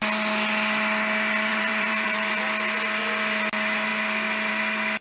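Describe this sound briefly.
Countertop blender motor switched on, running steadily at speed with a constant hum as it purées boiled tomatillos and chiles into salsa.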